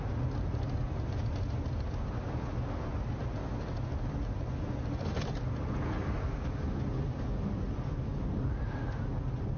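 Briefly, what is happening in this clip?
Car cabin road noise.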